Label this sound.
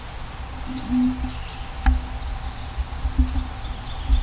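turkey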